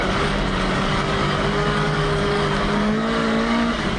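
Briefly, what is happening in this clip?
Ford Cortina race car's engine at high revs, heard from inside the car. Its note rises and falls throughout, with several sharp drops.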